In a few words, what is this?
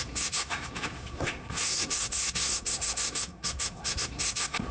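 spray can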